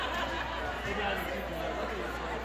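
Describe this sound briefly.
Many high-pitched girls' voices calling and shouting over one another in a large, echoing gym during a volleyball rally.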